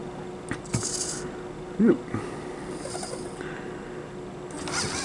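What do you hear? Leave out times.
The hobby servo motors of a 3D-printed EEzyBotArm 2 robot arm whir faintly in two short spells as the arm moves, with a few light clicks.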